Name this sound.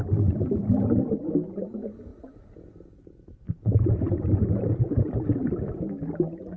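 waves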